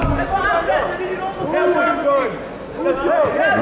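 Voices talking over the chatter of a crowd in a large hall.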